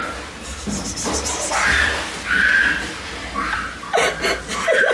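Short vocal outbursts and laughter from a person, ending about four seconds in with a run of quick, choppy laughing pulses.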